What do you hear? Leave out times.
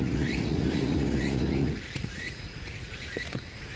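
Wood fire in a steel fire pit, crackling with scattered sharp pops.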